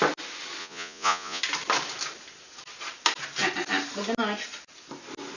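A voice with no clear words, over several short knocks and scrapes from a butter knife working in a plastic tub of spread on a table.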